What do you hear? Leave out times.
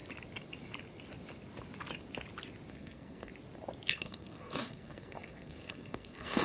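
Close-miked eating of carbonara pasta with chopsticks: quiet chewing, broken by a handful of short, louder mouth sounds as noodles are slurped and bitten.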